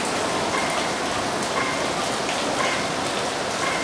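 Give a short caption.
Steady hiss of rain.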